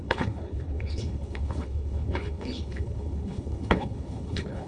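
Metal spoon clinking and scraping against a plate of rice, mixed with soft chewing. There are two sharper clinks, one just after the start and one about four seconds in, over a steady low hum.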